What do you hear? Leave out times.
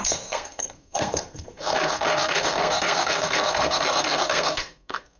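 Boiled chickpeas and kidney beans clattering into a plastic pull-cord hand chopper.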